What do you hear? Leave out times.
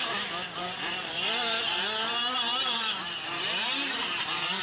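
Several 1/5-scale gas RC trucks racing, their small two-stroke engines revving up and down and overlapping.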